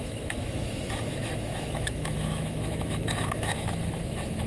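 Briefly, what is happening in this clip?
Steady low rumble of motor traffic in a parking lot beside a busy road, with engine hum swelling and fading as vehicles move. Two light clicks of the bicycle being handled.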